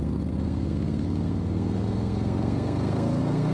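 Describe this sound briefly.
Suzuki V-Strom 1000's V-twin engine accelerating, its pitch rising slowly and steadily.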